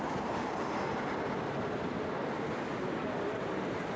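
Road traffic: a coach pulling out with cars passing close by, a steady mix of engine and road noise.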